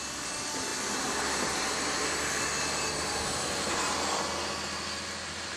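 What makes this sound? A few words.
model airplane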